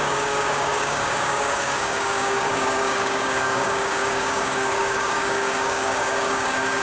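Jet surfboard's electric jet drive, a brushless motor run through ESCs, running steadily under throttle: a steady motor whine over the rush of churning water from the pump. The whine drops slightly in pitch about one and a half seconds in.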